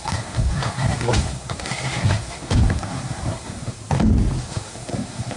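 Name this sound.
handling noise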